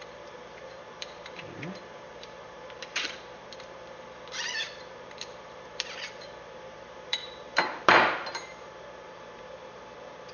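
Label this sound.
pliers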